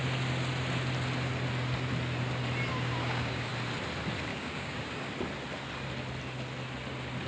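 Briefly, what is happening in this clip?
Floodwater rushing and splashing along a street, a dense steady wash of water noise.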